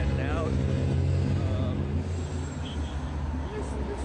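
Road traffic on a busy street: a steady rumble of passing cars.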